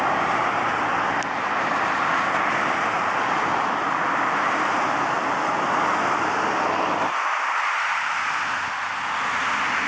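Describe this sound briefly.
Road traffic: cars driving past on a nearby street, with a steady rush of tyre and engine noise and the hum of individual cars rising and fading now and then.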